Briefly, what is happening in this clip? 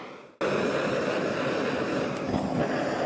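Two hand-held gas torches firing into a small firebrick forge.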